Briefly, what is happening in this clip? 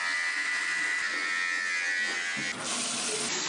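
Shower water running as a steady hiss.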